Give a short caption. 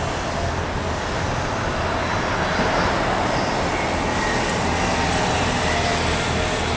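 Steady city road traffic: cars and other vehicles running along a busy street, an even rush of engine and tyre noise with no single sound standing out.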